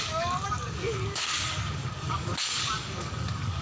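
A long whip (pecut) cracked three times, at the start, about one and a half seconds in and about two and a half seconds in: each a sharp, loud report.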